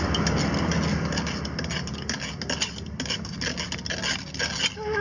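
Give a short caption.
Hand-cranked traditional popcorn machine, a cast-iron pressure vessel turned over a gas burner: a fast, continuous rattle of kernels tumbling inside as the crank turns, over a steady low rumble.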